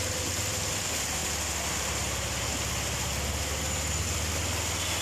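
A vehicle's engine running with a steady low drone under a continuous wash of noise from wheels moving through floodwater on a submerged street.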